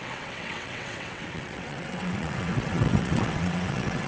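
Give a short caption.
Motorboat engine running as a boat passes.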